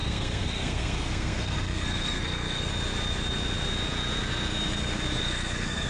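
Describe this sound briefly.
High thin whine of a small electric RC airplane's motor and propeller flying overhead, holding a nearly steady pitch with slight wavering, over a low steady rumble.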